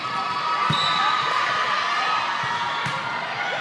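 Sneakers squeaking on a gym's wooden volleyball court, with a volleyball struck sharply about a second in and again near three seconds, over a steady background of crowd chatter in a large hall.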